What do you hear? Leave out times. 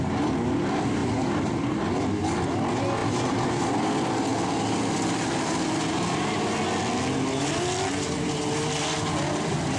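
A field of stock cars, unmodified production cars over 1800 cc, with their engines running and revving together, the pitch wavering up and down throughout.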